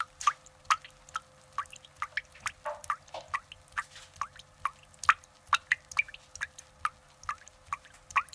water dripping from a leaky faucet into a pan of water